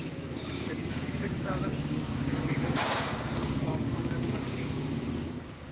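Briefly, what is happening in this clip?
Royal Enfield motorcycle's single-cylinder engine running with a steady low pulse.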